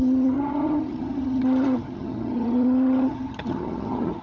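BMW E39 M5's straight-piped, muffler-deleted V8 exhaust heard from inside the cabin while the car accelerates. The note climbs and drops a few times, with a louder surge a couple of seconds in.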